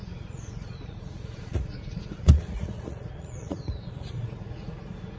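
Steady low outdoor rumble with a few sharp knocks, the loudest about two seconds in, and two short high whistles falling in pitch.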